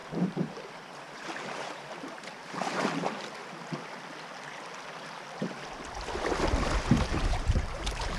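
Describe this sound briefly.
Shallow river riffle rushing and rippling around a moving kayak.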